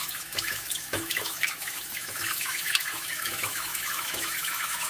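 Kitchen tap running into a bowl in a stainless steel sink while hands swish and rub raw chicken thighs in the water and vinegar, making steady running water with irregular splashes and squelches.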